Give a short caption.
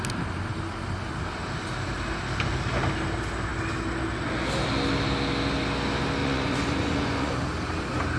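Diesel engine of heavy earthmoving machinery running steadily under load, its note shifting a few times.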